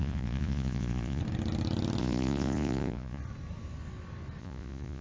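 Cruiser motorcycles riding off past at close range, engines running loud. One revs up in a rising pitch about halfway through. The sound drops off abruptly about three seconds in, leaving quieter engines ticking over and rolling by.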